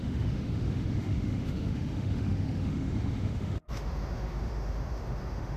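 Steady outdoor roar of wind buffeting the microphone mixed with rushing floodwater, heaviest in the low end. It cuts out for an instant a little over three and a half seconds in and then carries on.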